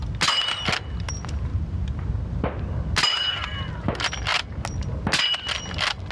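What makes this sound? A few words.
rifle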